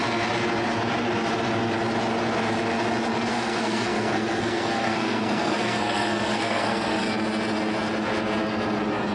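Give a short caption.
A pack of tunnel-hull racing powerboats running flat out together, their engines making a loud, steady drone of many layered tones.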